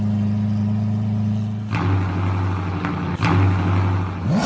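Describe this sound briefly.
A small RC rock-crawler car's motor whining, its pitch gliding up and down with the throttle.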